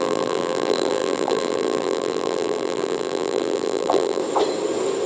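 JNR 381-series electric train rolling slowly along the station track, a steady rumble with a faint wheel-and-motor whine and two short clicks near the end.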